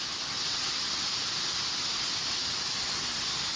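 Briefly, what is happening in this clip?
A waterfall's water falling onto boulders, a steady hissy rush that does not let up.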